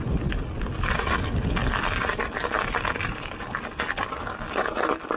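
Mountain bike tyres rolling over icy, crusted snow, with an irregular crunching crackle.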